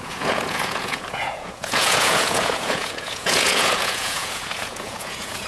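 Tent fabric rustling and crinkling in three bursts as the tent flap is handled, the loudest about one and a half seconds in, fading toward the end.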